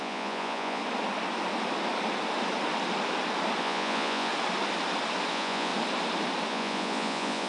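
Ocean waves breaking and washing ashore: a steady rush of surf that grows a little louder about half a second in.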